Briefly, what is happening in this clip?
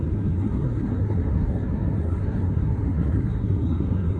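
Airliner jet engine at climb power just after takeoff, heard from inside the cabin as a loud, steady, deep rumble with a faint whine above it.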